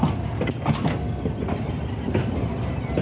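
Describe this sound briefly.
Serra Verde Express passenger coaches rolling past, their steel wheels clattering over the rail joints in an irregular clickety-clack over a steady low rumble.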